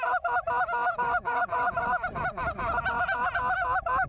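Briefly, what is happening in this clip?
A large flock of geese calling together in a dense, continuous clamour.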